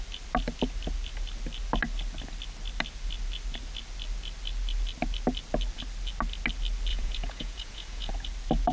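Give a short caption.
Underwater sound picked up by an action camera in its waterproof housing: a steady low rumble of moving water with irregular sharp clicks and knocks, and a fast, faint ticking that runs through most of it.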